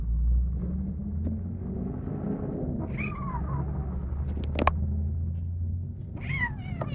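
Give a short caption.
A kitten growling low and steadily while guarding its food, with a few short, higher-pitched cries breaking in and scattered clicks.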